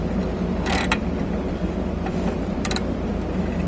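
A few faint metallic clicks and scrapes from a socket wrench on a long extension bar worked on a catalytic converter's flange bolt: a short scrape about a second in, then three quick ticks near the end. A steady low hum runs underneath.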